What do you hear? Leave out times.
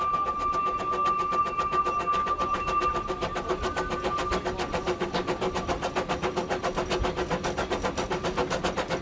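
Small narrow-gauge steam locomotive running along the track, heard from the footplate: a steady fast clatter of running gear and rails.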